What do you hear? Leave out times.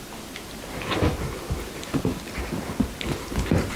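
Scattered soft thumps and rustles of a Siamese cat play-wrestling with a person's hand on a fabric sofa.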